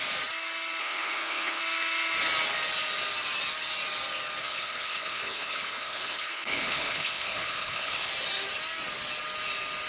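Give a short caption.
Stationary woodworking machines, a thickness planer and a table saw, cutting wooden boards.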